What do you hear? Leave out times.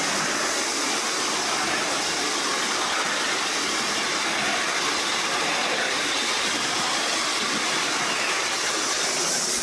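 A 3½-inch gauge Heilan Lassie live-steam model locomotive running: a steady rushing hiss of steam and exhaust with faint recurring beats, along with the clatter of its wheels on the track.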